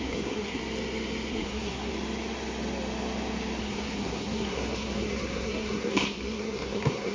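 Case backhoe loader's diesel engine running at a steady speed, with a couple of short knocks about five and a half and six and a half seconds in.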